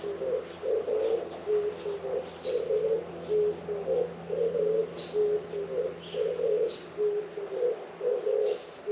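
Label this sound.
dove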